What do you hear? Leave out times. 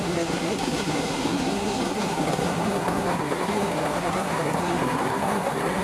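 Steam train double-headed by a DB class 41 and a class 01.10 locomotive passing at speed.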